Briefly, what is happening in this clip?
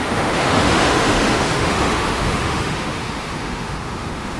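Sea waves washing in on the shore.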